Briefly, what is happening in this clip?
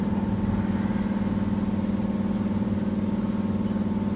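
Turntable pallet stretch wrapper running.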